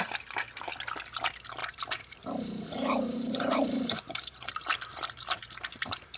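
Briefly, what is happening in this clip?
Dog lapping liquid from a ceramic dish: quick wet lapping clicks, with a few sharper knocks against the dish.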